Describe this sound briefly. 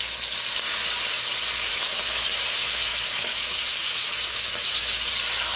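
Chicken leg quarters sizzling steadily as they brown in hot oil and caramelized sugar, with an occasional light click of a fork against the pot as pieces are laid in.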